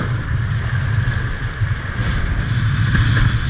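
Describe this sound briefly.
Wind buffeting the microphone over the rush and spray of water under a windsurf board planing across choppy water.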